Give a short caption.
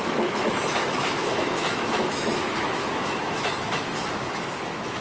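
Diesel-hauled intercity passenger train passing close by, its wheels clattering over rail joints.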